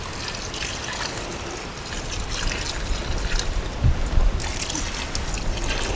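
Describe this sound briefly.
Water pouring in a thin stream from a plastic jerry can's spout and splashing into dry concrete mix packed in a wooden form.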